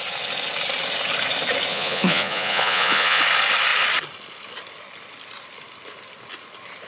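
Meat sizzling as it cooks: a steady hiss that grows louder, then cuts off abruptly about four seconds in.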